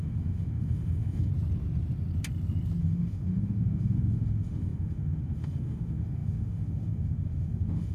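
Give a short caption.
Steady low rumble of a car's engine and tyres heard from inside the cabin while driving on an unpaved road.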